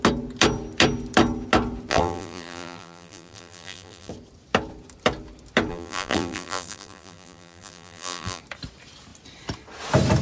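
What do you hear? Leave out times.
Engine oil dripping from a punctured oil filter.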